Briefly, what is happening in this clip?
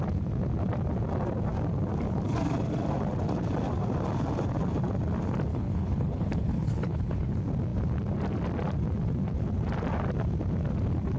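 Motorbike engine running steadily while riding, under a loud low rumble of wind buffeting the microphone.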